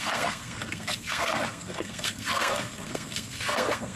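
Muddy ditch water being bailed with a bucket: four splashes, each scoop thrown out about once every second and a bit.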